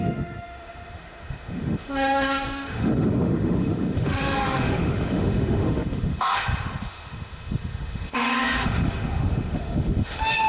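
Train horns: one blast ends about half a second in, then five separate blasts of about a second each follow at different pitches, some low and some high. Under them runs the rumble of trains on the track.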